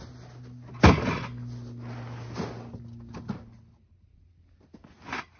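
Hard plastic pulk sled clattering as it is pulled off a pickup's tailgate onto packed snow, with one loud knock about a second in and then lighter knocks as gear bags are set into it. A low steady hum underneath stops about four seconds in.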